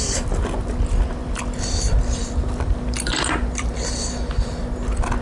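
A person chewing food close to the microphone, with soft crunches and wet mouth sounds.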